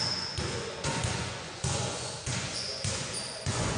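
Basketballs bouncing on a gym court floor in a steady dribble, a hard thud about every half second or so, each echoing in the hall.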